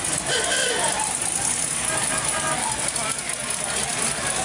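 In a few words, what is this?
car horn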